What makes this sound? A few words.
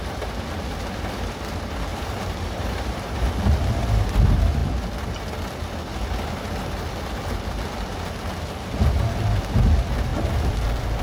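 car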